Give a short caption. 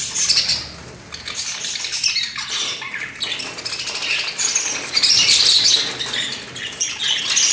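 A flock of budgerigars chattering and chirping without pause, a dense jumble of high, scratchy calls, with wings fluttering now and then as birds move about.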